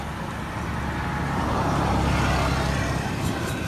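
A motor vehicle passing by, its sound swelling to a peak about two seconds in and then fading.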